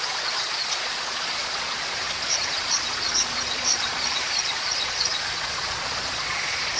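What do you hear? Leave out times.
Water running steadily through a small stream channel over stones, with short runs of rapid high chirping coming in several times.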